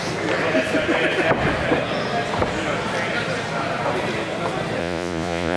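Indistinct background chatter: several people's voices talking at once, with no clear words.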